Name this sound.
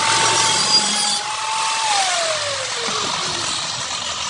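power tool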